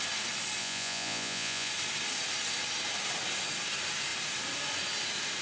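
Steady machinery din filling a large factory hall: an even, continuous noise with a few faint steady tones and no distinct strikes.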